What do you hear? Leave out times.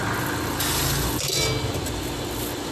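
Water boiling in a stainless steel pot, a steady bubbling hiss.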